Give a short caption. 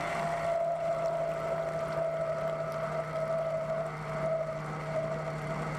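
Electric citrus juicer's motor spinning its cone with a steady hum as orange halves are pressed, juice pouring from the spout.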